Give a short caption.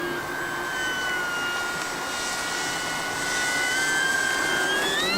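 Electric motor and propeller of a Durafly Slow Poke RC airplane whining in flight.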